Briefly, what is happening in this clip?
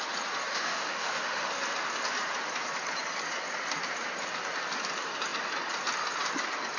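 Large-scale model trains running on their track.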